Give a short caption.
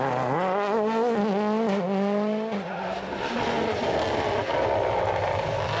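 World Rally Cars driven hard, a Ford Fiesta RS WRC and Mini John Cooper Works WRCs, their 1.6-litre turbocharged four-cylinder engines revving. The pitch falls as a car slows for a bend.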